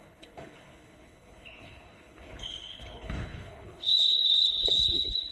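Referee's whistle in a handball hall: two short blasts, then a long loud blast from about the middle on, calling a foul that draws a two-minute suspension. Low thuds of the ball and players on the court come in between.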